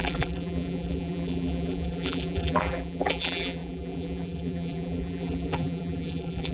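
Metal cookware and utensils clinking and scraping against a pot, with a ringing clatter about two and a half seconds in. Near the end come lighter taps as a kitchen knife is pushed into boiled potatoes to test whether they are soft enough to mash.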